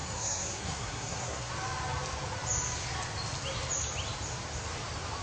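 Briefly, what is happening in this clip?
Outdoor ambience: a steady low rumble with faint, wavering calls over it.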